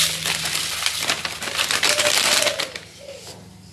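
Black sesame seeds poured onto a plastic basin of mixed grain and spread by hand: a dry rustling patter of small seeds that fades out about two and a half seconds in.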